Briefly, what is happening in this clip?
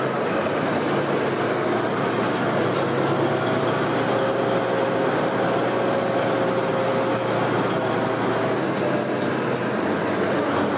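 A tank on the move, its engine and tracks running loud and steady.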